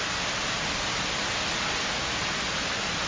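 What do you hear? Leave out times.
Heavy rain in a thunderstorm, a steady hiss throughout.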